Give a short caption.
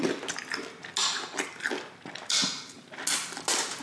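Crispy fried chicken wing being bitten and chewed: a run of sharp, irregular crunches, a few of them louder than the rest.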